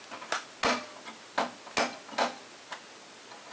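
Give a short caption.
Sharp metallic clicks and taps from hands working the rear expansion-slot bracket of a steel desktop PC case while a PCI wireless card is fitted. About seven clicks come in two groups.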